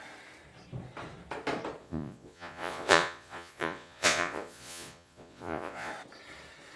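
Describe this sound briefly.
Wire being coiled by hand around a steel rod clamped in a bench vise, the rod turned by locking pliers: irregular metallic clicks, clinks and knocks.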